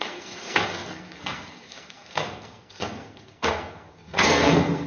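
A run of knocks and thuds, about five in three and a half seconds, then a longer, louder rush of noise near the end.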